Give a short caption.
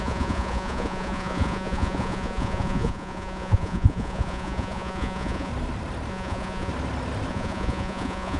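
Combine harvester engines running steadily: a 1960s Claas Matador Gigant close by, with a Bizon Rekord Z058 driving in. A deep, even rumble with a steady high whine over it.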